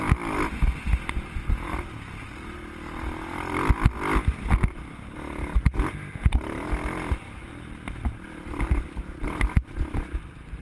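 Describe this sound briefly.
Dirt bike engine revving up and down again and again while riding a rough dirt trail, heard close from a helmet camera. Sharp clattering knocks from the bike over bumps are mixed in.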